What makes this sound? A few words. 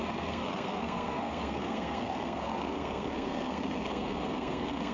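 freight train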